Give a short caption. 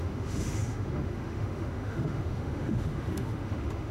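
Steady low rumble of storm wind and rain against a vehicle.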